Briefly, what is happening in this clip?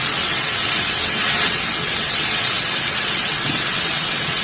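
Pork ribs, onion and carrot frying in a pan, a steady sizzle with no let-up.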